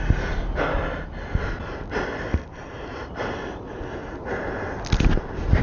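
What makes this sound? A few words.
breathing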